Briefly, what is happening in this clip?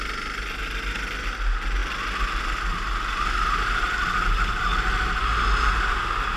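Go-kart engine running hard around a lap, its pitch rising and falling repeatedly with the throttle through the corners. Heavy wind rumble on the microphone underneath.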